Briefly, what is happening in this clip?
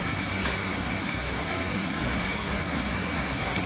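Rita/Windy industrial exhaust fans running, a steady hum with a low tone and a faint high whine over a low rumble.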